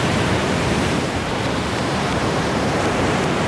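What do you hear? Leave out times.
Surf breaking and water splashing.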